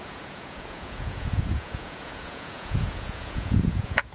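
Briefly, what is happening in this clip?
Outdoor ambience: wind buffeting the camera microphone in irregular low gusts over a steady rustling hiss, with a few sharp clicks scattered through it.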